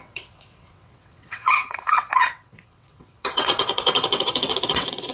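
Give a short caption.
Slime being squeezed and worked by hand, in three bursts of sticky crackling and clicking pops.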